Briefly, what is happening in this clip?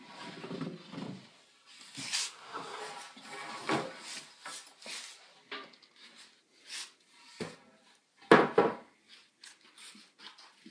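Wooden boards knocking and clattering as lumber is handled.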